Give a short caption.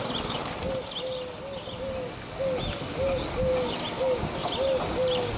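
A 15-inch gauge steam locomotive moving slowly.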